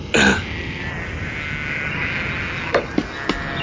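A man's single short throaty vocal sound, like a brief cough or grunt, about a third of a second in, followed by three faint sharp clicks near the end.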